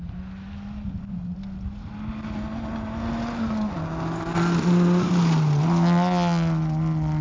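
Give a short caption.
Rally car engines revving hard.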